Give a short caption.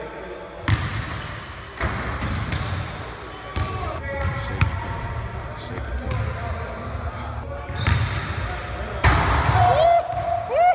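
Basketball bouncing with irregular hard thuds on a hardwood gym floor and against the rim and backboard during dunk attempts.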